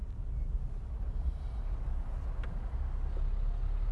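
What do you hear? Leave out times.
Steady low rumble of a car's engine and tyres heard from inside the moving car.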